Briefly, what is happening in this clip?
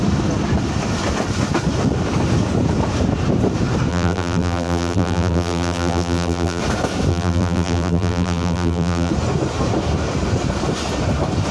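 Subak Raftar Express railcar running along the track, heard from on board: a steady, loud rumble of wheels on rails.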